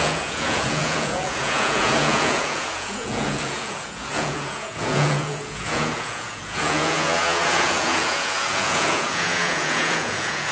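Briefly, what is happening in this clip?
Electric grinder cutting a chase into a plaster and masonry wall for wiring conduit, running loud under load.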